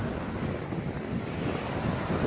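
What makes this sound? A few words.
ocean waves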